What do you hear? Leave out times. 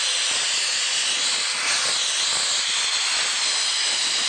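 Shot-blasting nozzle fed from a pressure blast pot, a loud steady hiss of compressed air and abrasive grit as it strips paint from a VW front bumper down to bare metal.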